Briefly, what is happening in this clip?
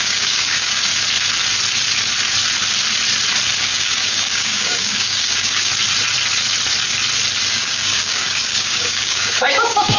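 Rolled, string-tied pork chashu searing in a hot iron frying pan.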